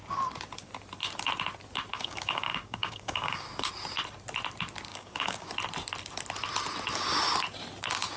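A hand-held side-action correction tape roller being pressed and drawn across a paper card: a string of sharp small plastic clicks and scratchy rubs, with a longer scratchy stroke about seven seconds in.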